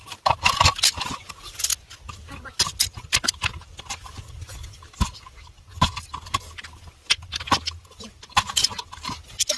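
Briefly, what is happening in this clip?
Irregular small clicks, taps and snips of hands-on electrical wiring: pliers working copper wire ends, with wires and a plastic receptacle knocking against a plastic wall box.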